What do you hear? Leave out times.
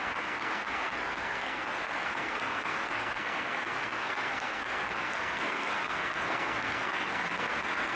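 Large audience applauding steadily.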